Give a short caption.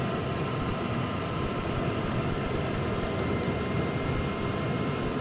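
Steady drone of a moving vehicle heard from inside: even road and engine noise with a faint steady whine, unchanging throughout.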